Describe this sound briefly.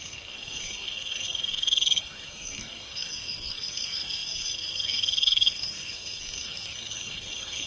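Night insects chirring in a steady high chorus.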